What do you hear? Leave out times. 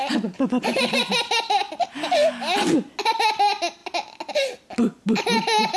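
A baby laughing: repeated high-pitched bursts of laughter with short breaks between them.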